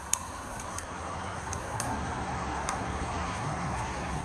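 Homemade glitter slime being squeezed and stretched by hand, with a few faint clicking pops and one sharp click just after the start, over a steady low background hum.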